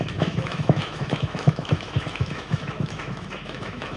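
Audience applauding: many hands clapping in a dense, steady patter.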